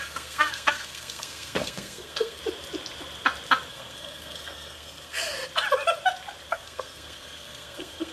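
A woman sobbing and whimpering in short tearful bursts, over a steady hiss of rain.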